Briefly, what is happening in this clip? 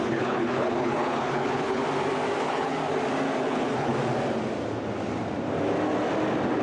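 A field of IMCA Sport Modified dirt-track race cars running hard in a pack, their V8 engines blending into one loud, continuous noise with pitches rising and falling as they go through the turns.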